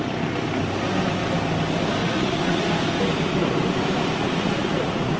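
Steady outdoor background noise with a low hum of distant road traffic, even in level throughout.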